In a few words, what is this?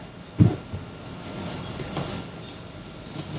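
songbird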